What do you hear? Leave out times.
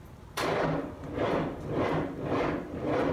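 A GM 6.2 litre Detroit Diesel V8 cranking over very slowly on its starter in labored pulses.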